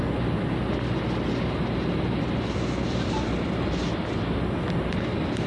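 Steady road noise of a vehicle driving at speed, with the rumble of tyres and wind heard from inside the vehicle. A few faint, short ticks come near the end.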